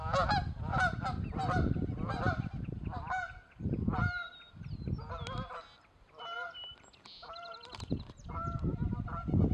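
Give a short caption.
Canada geese honking again and again over a chorus of frogs calling from a marsh pool.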